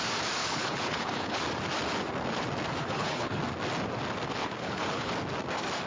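Loud, steady wind rush buffeting a phone's microphone while riding a motorcycle in traffic.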